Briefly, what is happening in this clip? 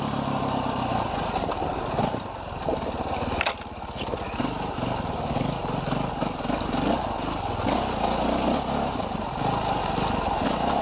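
Dirt bike engine running on a rocky woodland trail, the revs rising and falling with the throttle and easing off briefly a few times.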